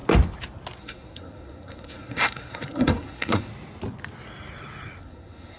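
Doors of a 2010 GMC Canyon pickup being opened and shut: a heavy thud about a third of a second in, then three sharper clunks and latch knocks between about two and a half and three and a half seconds in.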